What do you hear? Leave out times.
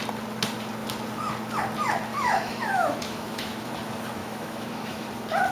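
A five-week-old puppy whimpering in two short runs of four or five quick, falling whines each.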